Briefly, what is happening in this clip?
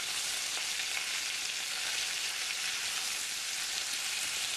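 Pork tail pieces sizzling steadily in a hot pot as they sear firm.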